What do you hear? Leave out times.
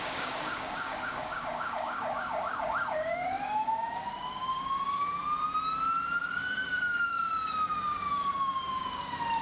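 Mercedes-Benz Atego 1329 fire engine's siren running on an emergency call.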